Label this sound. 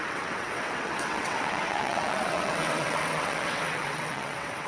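baby monkey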